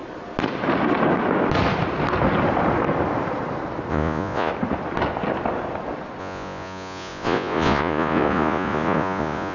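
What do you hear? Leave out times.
Aerial firework shells bursting overhead, a long series of sharp bangs, several close together at times, each trailing off in a drawn-out echo.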